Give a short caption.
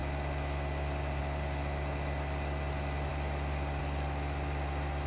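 AmpFlow A28-400-F48 electric motor running at 50 volts, spinning a 44-pound combat-robot weapon disc. It makes a loud, steady whine and hum with many pitches.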